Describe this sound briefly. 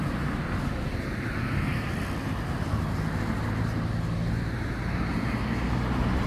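Road traffic.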